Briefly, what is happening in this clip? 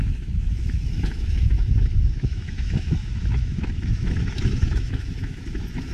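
Mountain bike rolling fast over a gravel trail.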